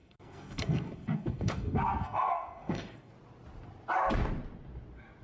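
Dogs barking: a string of short, sharp barks, the loudest about four seconds in.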